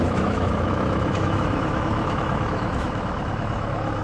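Tata Sumo Gold SUV's diesel engine running as it pulls away on a gravel road, the sound slowly fading as it drives off.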